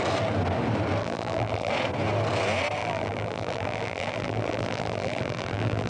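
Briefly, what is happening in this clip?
Racing motorcycle engines running hard.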